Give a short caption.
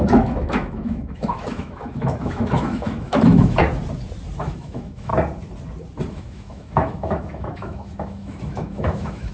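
Yearling Percheron horses shifting about in a wooden stall while being handled: scattered knocks and thumps of hooves and bodies against the boards, with rustling.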